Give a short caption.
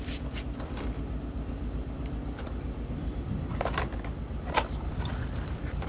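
Occasional light clicks and knocks of hard plastic toy vehicles bumping and tipping, over a steady low hum.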